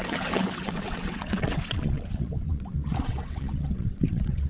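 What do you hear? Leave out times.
A hooked bass splashing and thrashing at the water's surface in three bursts.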